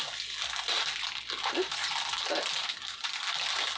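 Plastic candy-kit wrapper crinkling as it is handled and pulled open by hand.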